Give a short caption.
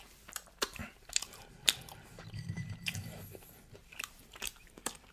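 Close-miked ASMR mouth sounds of fingers being licked: wet lip and tongue smacks in a rapid, irregular run of sharp clicks.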